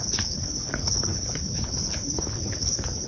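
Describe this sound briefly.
Insects trilling in a steady, high-pitched continuous drone.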